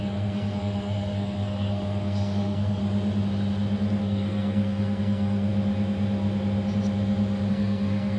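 VD-680-PS LCD panel bonding machine humming steadily while its head presses the alignment paper during its automatic profile.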